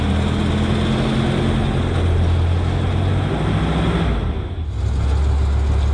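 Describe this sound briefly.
Chevrolet Suburban's V8 engine running and revving under load as the truck pushes through deep snow, the pitch rising and falling, in several short clips cut together.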